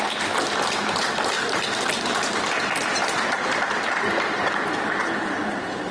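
Audience applauding, a dense patter of clapping that thins out and fades about five and a half seconds in.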